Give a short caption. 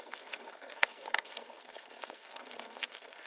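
Plastic packaging being handled and pulled open in sped-up playback: a poly mailer bag and bubble wrap crinkling and rustling, with many small crackles and taps.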